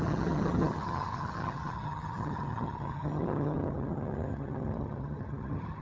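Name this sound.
RC car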